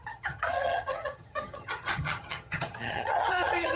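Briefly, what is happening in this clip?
Two men laughing and talking after a blown vocal take.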